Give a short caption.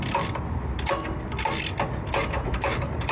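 Hand socket ratchet clicking in short, uneven strokes as it works on a bolt of a truck's alternator mounting during alternator removal.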